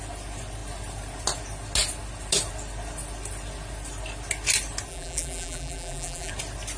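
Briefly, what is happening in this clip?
A metal spoon clinking and scraping against a glass plate while stirring flour, in scattered irregular clicks.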